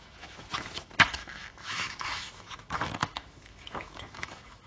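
Pages of a thin paperback picture book being flipped and rustled, with one sharp tap about a second in.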